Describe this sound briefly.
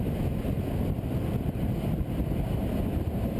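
A car driving at highway speed, with a steady low rumble of wind and road noise that holds throughout.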